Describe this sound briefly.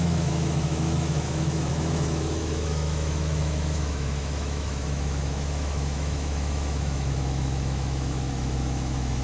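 Case IH Puma 155 tractor's six-cylinder diesel engine running under load while it pulls a mounted reversible plough through the soil, heard from inside the cab.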